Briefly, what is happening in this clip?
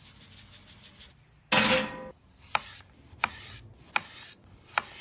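Kitchen prep on a board.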